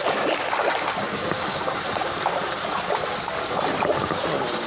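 A hooked black bass thrashing and splashing at the water surface again and again as it is played on a light spinning rod. A steady high insect buzz runs underneath.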